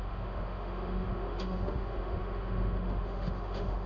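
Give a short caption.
Bucket truck's engine idling steadily, with scattered small clicks and scrapes of wire being handled at a pole-top insulator.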